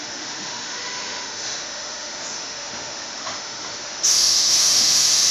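Automated shoe-making machinery with an air-fed robot arm running with a steady noise; about four seconds in, a much louder steady hiss of air starts and holds.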